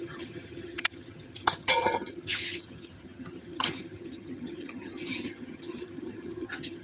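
Scissors snipping okra stems and pods landing in a perforated metal colander: a few sharp clicks, with a short metallic clink about one and a half seconds in. A steady low hum runs underneath.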